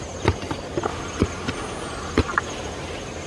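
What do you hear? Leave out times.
A wooden digging stick jabbing into wet earth.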